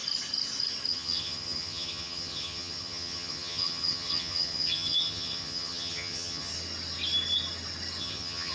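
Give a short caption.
Insects trilling steadily.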